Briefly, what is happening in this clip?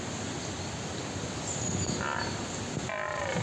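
Red deer stag roaring in the rut.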